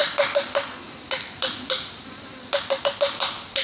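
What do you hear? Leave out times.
White-lipped peccaries clacking their teeth, the herd's warning signal.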